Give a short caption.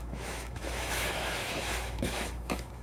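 Folding pocket knife cutting the packing tape on a cardboard box: a soft drawn slicing sound, with scattered light clicks and taps of the blade and box.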